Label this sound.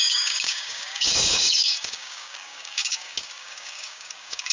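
miter saw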